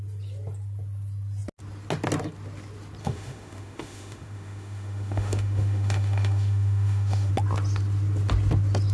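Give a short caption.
Handling sounds of a phone, tablet and pen on a wooden desk.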